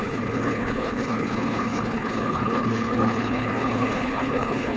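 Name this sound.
jet ski engine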